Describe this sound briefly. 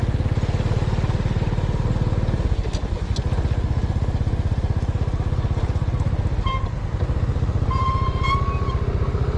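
A scooter being ridden on a dirt road.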